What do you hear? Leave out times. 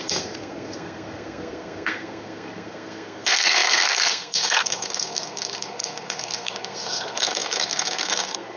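Dishes and a plastic deli container being handled and set down on a countertop. A string of clicks and knocks comes first.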